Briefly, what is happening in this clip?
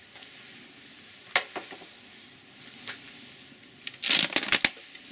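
Beehive being opened by hand: a plastic feeder and a clear plastic foil cover handled and peeled off the frames, crinkling, with scattered sharp clicks and scrapes of a hive tool on the wooden box.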